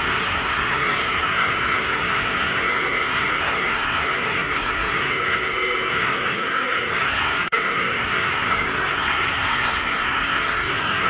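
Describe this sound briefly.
600cc sport bike engine at racing speed, its pitch rising and falling again and again as the rider works through the gears and slows for corners, over a steady rush of noise.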